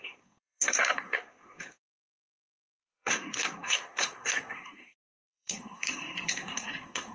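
Small screwdriver working the screws of a MacBook Air's aluminium bottom case, heard as three bursts of quick clicks and scrapes.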